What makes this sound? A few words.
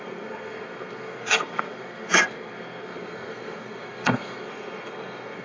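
ladle on wok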